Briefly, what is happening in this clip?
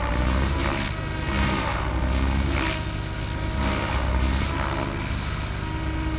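MSH Protos Max V2 electric RC helicopter in flight: its motor and drivetrain whine and its rotor blades sound continuously.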